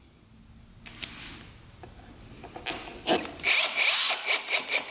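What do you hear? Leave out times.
A hand power tool running in many short bursts.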